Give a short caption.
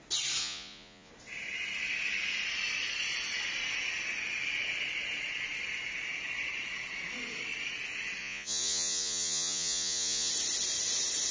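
Steady air hiss from an industrial powder vacuum-conveying and dosing system.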